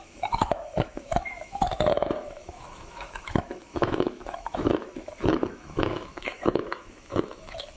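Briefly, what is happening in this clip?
Close-miked crunching of ice being bitten and chewed: a bite into a piece of ice.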